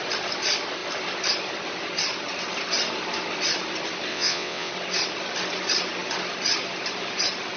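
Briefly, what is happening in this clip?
Automatic bandsaw-blade sharpening machine grinding a large sawmill band blade tooth by tooth.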